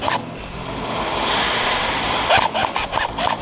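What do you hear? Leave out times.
Airsoft guns firing in several short bursts of rapid, sharp shots, with pauses between the bursts.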